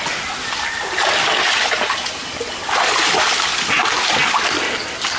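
Shallow stream water splashing and sloshing as a man wades and thrashes at it with his hands and feet, in irregular bursts that grow louder about halfway through.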